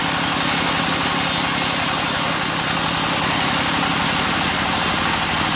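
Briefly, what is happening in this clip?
A band sawmill running steadily as its blade cuts lengthwise through a large log, a continuous machine hum under an even high hiss.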